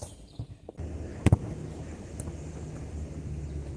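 A football struck hard, one sharp double thud about one and a half seconds in, over a steady low rumble that sets in about a second in.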